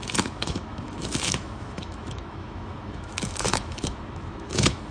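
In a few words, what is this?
slime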